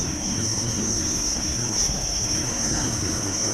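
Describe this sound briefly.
Crickets trilling steadily in the background: one continuous, high-pitched chirr.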